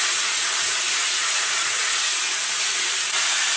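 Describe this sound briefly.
Sandblasting gun hissing steadily as it blasts rust off a petrol generator's tubular steel frame.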